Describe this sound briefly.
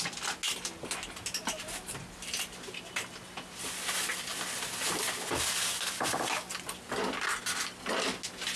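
Small items being handled and set down on a shop counter: scattered clicks, light knocks and rustling at an irregular pace, over a faint steady hum.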